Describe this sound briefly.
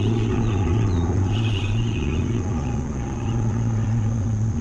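A steady low motor hum.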